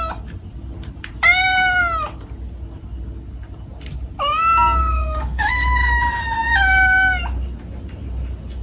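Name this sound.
cat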